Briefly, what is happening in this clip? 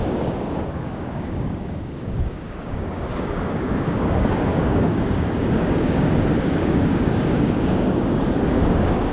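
Atlantic surf breaking and washing up a sandy beach, the rush of foam swelling and fading in three long surges.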